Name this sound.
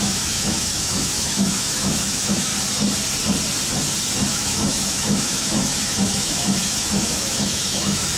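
steam locomotive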